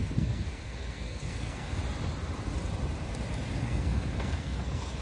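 Wind buffeting the phone's microphone: an uneven low rumble that starts suddenly and keeps fluttering in strength.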